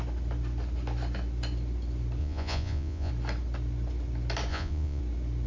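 Soft clicks and light rustling of small cardboard and plastic craft-kit parts being handled, with sharper clicks about two and a half and four and a half seconds in, over a steady low hum.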